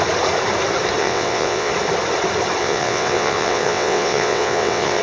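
Small stream running steadily, an even rush of water.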